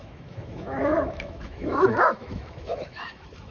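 A dog barking: two barks about a second apart, then a couple of shorter, fainter sounds near the end.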